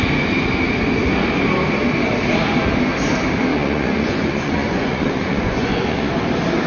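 An 81-717/714 'Nomernoy' metro train standing at an underground platform with its doors open, giving a steady running hum. A thin high whine fades out partway through.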